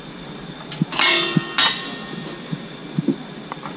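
Hands handling the plastic damper-motor parts and drive belt inside a galvanized sheet-metal zone damper: light clicks and two sharp, ringing metallic knocks, one just over a second in and another about half a second later.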